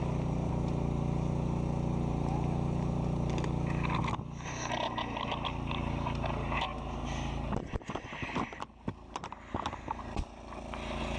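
Fire engine's motor running with a steady drone. About four seconds in it turns muffled behind rustling, scraping and a run of sharp knocks from the camera being handled and carried, and the drone comes back up near the end.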